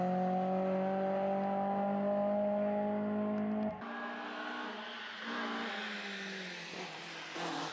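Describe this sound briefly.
BMW E30 318iS rally car's 1.8-litre four-cylinder engine at full throttle, revving high and climbing in pitch through the gears, dropping at each shift and off-throttle into the bends, heard over several separate passes.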